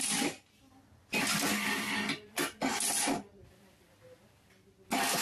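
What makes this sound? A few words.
coin sorter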